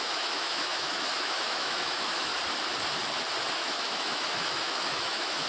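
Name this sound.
rain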